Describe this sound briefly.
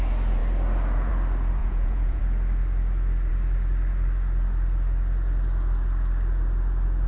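A steady low mechanical hum, like an engine or motor running.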